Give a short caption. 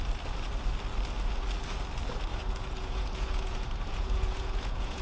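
Inside a 2010 Toyota Camry on a wet highway: steady low road rumble and the hiss of tyres on wet pavement, with many small ticks of raindrops hitting the windshield.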